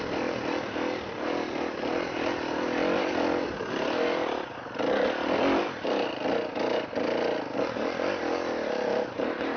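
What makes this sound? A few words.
motorcycle engine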